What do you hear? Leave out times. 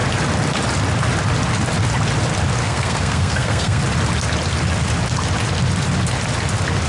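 Steady rain, with many separate drops ticking and splashing on a wet surface.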